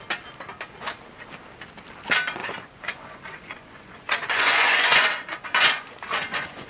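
Steel fence posts and a tubular post driver clinking and clanking together as they are handled, with a longer rasping metal scrape about halfway through.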